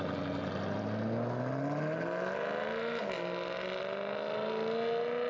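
BMW E92 M3's V8 accelerating away hard. The revs climb steadily, drop sharply at an upshift about three seconds in, then climb again to a second upshift near the end.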